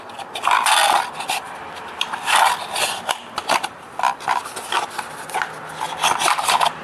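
Fingers working the old pull cord out of the plastic rope rotor of a Stihl TS-420 recoil starter: irregular scraping and rubbing with a few sharp plastic clicks.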